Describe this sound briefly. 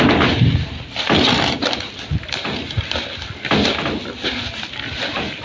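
Hand squeezing and kneading finely chopped greens in a plastic basin, giving irregular rustling, crackling strokes. Salt is being worked into the greens to soften them faster.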